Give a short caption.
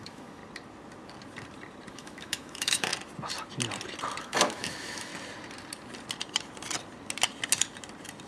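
Plastic parts of a transforming VF-1A Valkyrie figure clicking and knocking as armour pieces are handled and fitted onto its legs.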